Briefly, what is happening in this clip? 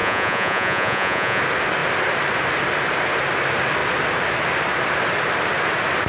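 Heavy rain pouring down, a steady dense hiss.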